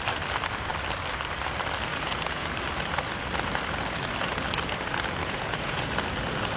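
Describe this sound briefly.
Rain falling steadily: a continuous hiss with many small scattered ticks of drops.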